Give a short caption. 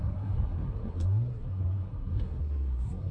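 Car engine and road rumble while driving.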